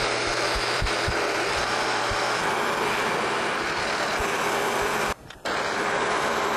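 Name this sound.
milling machine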